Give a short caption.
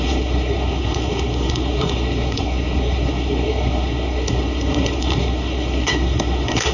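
Scattered light clicks and taps of plastic toy barbecue pieces (a plastic grill rack, toy meat slices and plastic tongs) being picked up and set down on a tabletop, over a faint steady low hum.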